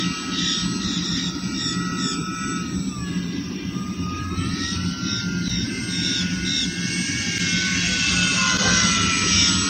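Radio-controlled model airplane's motor whining overhead, its pitch dropping and recovering twice as it flies past and turns.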